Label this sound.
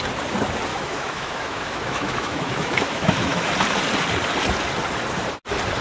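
waves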